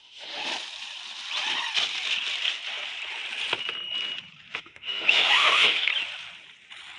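ZD Racing MT10 1/10-scale RC monster truck driving across grass and dry fallen leaves: a rushing, crackling noise of tyres churning through the leaves. A high steady motor whine comes in twice around the middle, and the noise is loudest a little past two-thirds through.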